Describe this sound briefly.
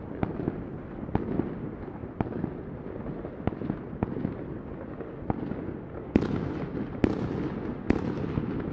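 Fireworks going off all around.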